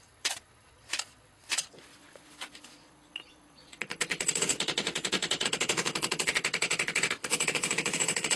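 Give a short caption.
Small hammer tapping copper rivets on a leather axe sheath set over a steel block to set them.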